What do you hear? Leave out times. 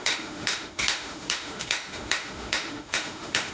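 Hand hammer forging a red-hot steel cleaver blade, cut from a tractor disc plough, on a steel post anvil.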